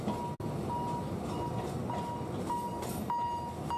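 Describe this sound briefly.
Narrow-gauge Alishan Forest Railway train running, heard from aboard: a steady rumble of wheels on rail with frequent rail clicks.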